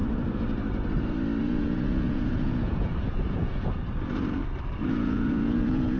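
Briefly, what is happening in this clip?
Two-stroke enduro motorcycle engine heard from the rider's seat, its pitch rising and falling again and again as the throttle is opened and rolled off.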